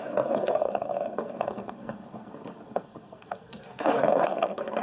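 Plastic ball rolling and rattling around the circular plastic track of a cat scratcher toy, pushed by hand. It comes in two spells, the second and louder one starting about four seconds in.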